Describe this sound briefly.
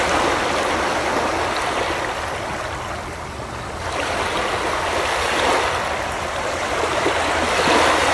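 Small waves washing over a shallow sandy beach.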